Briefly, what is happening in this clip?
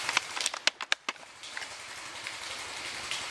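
Airsoft gunfire.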